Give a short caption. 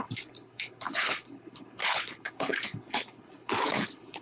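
Plastic trading-card pack wrapper and box packaging being crinkled and torn open by hand, in many short, irregular crackling bursts.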